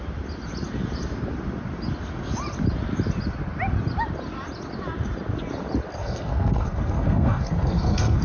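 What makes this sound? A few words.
dog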